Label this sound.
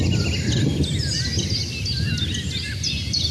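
birds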